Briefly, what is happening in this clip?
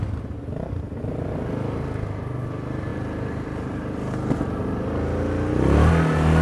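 Yamaha Grizzly ATV's single-cylinder four-stroke engine running low.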